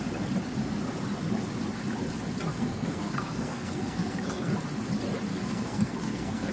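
Aquarium water trickling steadily, as from a tank filter or pump outflow, with a few faint small clicks in it.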